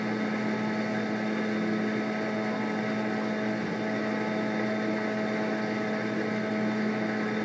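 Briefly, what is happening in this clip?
Steady mechanical hum with hiss from a running machine, such as a motor or pump, holding one low pitch throughout.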